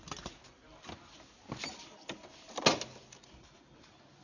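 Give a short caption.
Handling an electric scooter: the under-seat storage lid is shut with a knock, and there are several sharp clicks and a key jangling at the ignition switch.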